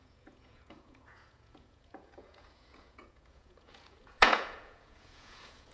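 Small clicks and taps of a meal being eaten by hand from a plate, then one sudden loud crack about four seconds in that trails off over a second.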